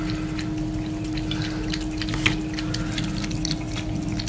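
Water running from a bathroom sink tap in a thin stream, with irregular small splashes as a cat paws and laps at it, over a steady low hum.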